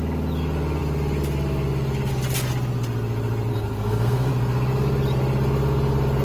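1972 GMC Astro cabover truck's engine running under way with a steady low drone. About three and a half seconds in, it grows louder and rises slightly in pitch as the revs pick up.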